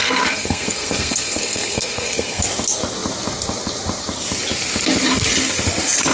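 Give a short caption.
Dough balls deep-frying in hot oil in a metal pan, sizzling steadily, with a metal slotted spoon clicking and scraping against the pan as they are stirred and turned.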